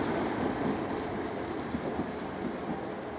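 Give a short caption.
Southeastern electric multiple-unit train running past close by on the near track, its wheels clattering rhythmically over the rail joints.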